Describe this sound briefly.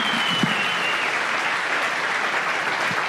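Large conference audience applauding.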